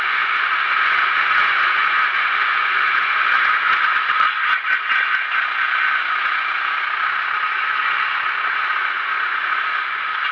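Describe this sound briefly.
Onboard sound of a Sodi RT8 rental kart at racing speed.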